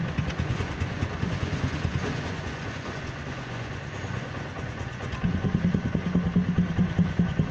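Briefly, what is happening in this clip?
Motorcycle engine idling, its exhaust pulses blowing into a plastic bottle held at the silencer outlet, which colours the exhaust note.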